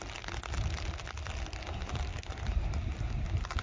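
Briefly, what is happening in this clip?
Heavy rainforest rain falling steadily: a dense patter of countless drops over a low rumble.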